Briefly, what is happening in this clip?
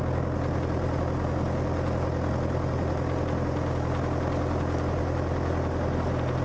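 Piper PA-28-161's four-cylinder Lycoming engine idling steadily, heard from inside the cockpit.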